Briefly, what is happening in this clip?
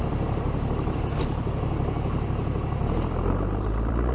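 1992 Toyota Land Cruiser HDJ81's 1HD-T turbo-diesel straight-six, heard at the tailpipe of its 2.5-inch straight-pipe exhaust while driving.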